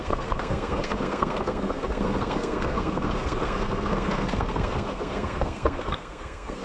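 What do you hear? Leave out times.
Electric mountain bike running over a rough, loose rocky track: continuous clattering and rattling of tyres and bike on stones, mixed with heavy wind noise on the microphone.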